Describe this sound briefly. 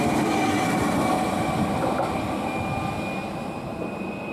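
Class 360 Desiro electric multiple unit pulling away from the platform and accelerating. Its traction whine climbs slowly in pitch over the noise of the wheels on the rails.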